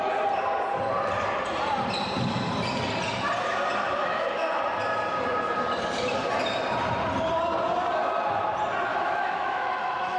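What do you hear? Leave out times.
A handball bouncing repeatedly on an indoor court floor, with voices carrying on throughout and echoing around a large sports hall.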